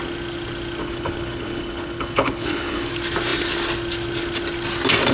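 Light clicks and taps of small hand tools and parts on a workbench, with one sharper knock near the end, over a faint steady hum.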